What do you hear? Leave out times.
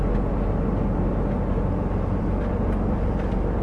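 Inside the cab of a DAF XF105.460 truck on the move: the six-cylinder diesel's steady drone with road and tyre noise and a steady hum.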